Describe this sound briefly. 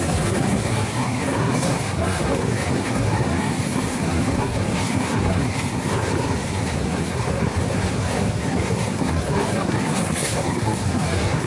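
Indian Railways passenger coaches running at speed, a steady loud rumble of wheels on rail mixed with wind buffeting the microphone held outside the coach.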